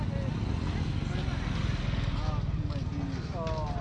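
Busy street-market bustle: voices of shoppers and vendors nearby, clearer in the second half, over the low running of a motorbike engine passing through the lane.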